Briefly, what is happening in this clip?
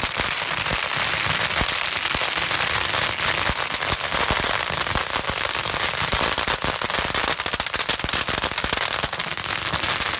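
Massed strings of firecrackers going off without a break: a dense, continuous crackle of rapid bangs.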